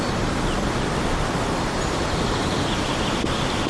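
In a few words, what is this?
knife digging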